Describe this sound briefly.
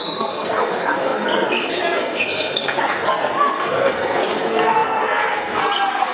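Gym ambience at a basketball game: many spectators' voices talking and calling out at once in a large hall, with a basketball bouncing on the hardwood floor.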